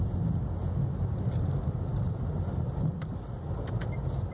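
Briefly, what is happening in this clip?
Steady low rumble of a car driving slowly, heard from inside the cabin.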